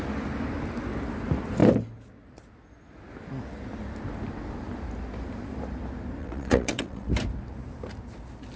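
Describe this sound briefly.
A vehicle engine running with a steady low hum.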